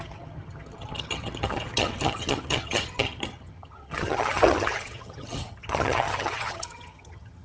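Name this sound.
duck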